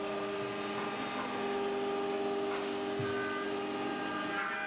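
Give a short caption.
Multi-spindle 4-axis CNC wood router running, its spindles giving a steady chord of high whines as the router bits carve wooden workpieces turning on the rotary axes, with a hiss of cutting.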